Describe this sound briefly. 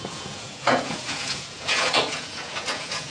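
A metal spatula scraping and spreading oil across the hot steel plate of a Blackstone tabletop flat-top griddle in a series of strokes.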